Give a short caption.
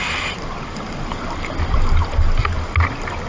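A scuba diver breathing through a regulator underwater.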